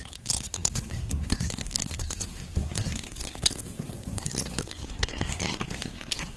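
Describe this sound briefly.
A person chewing crunchy snack chips: a faint, continuous run of small crunches and crackling clicks.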